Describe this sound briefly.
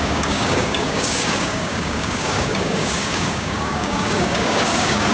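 Gelgoog multihead weigher packing machine running.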